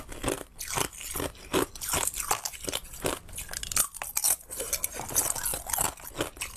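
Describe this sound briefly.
Thin shards of ice bitten and chewed: a dense, continuous run of crisp crunches and cracks.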